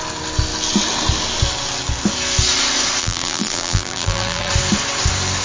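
Masala-coated murrel (snakehead) fish slices sizzling in shallow oil on an iron tawa as more slices are laid in, the sizzle growing louder about two and a half seconds in.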